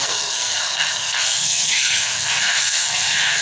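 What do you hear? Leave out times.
Steady hiss.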